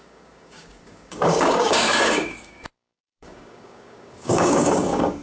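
Chair legs scraping across a tile floor: two loud harsh scrapes of about a second each, a shorter one near the end, and a brief dropout to dead silence between them.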